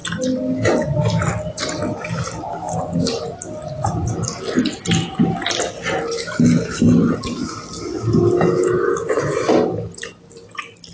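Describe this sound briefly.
Close-up eating by hand: wet chewing and small mouth clicks, with fingers mixing rice and curry on a metal plate.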